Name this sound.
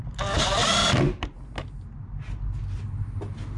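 power screwdriver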